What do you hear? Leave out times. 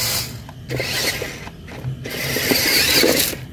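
Electric motors and gearboxes of RC model trucks whirring in repeated on-off bursts of throttle, over a steady low hum.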